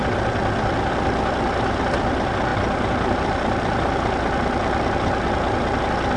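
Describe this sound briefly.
Tractor engine idling steadily, a dense even rattle with a steady high whine over it.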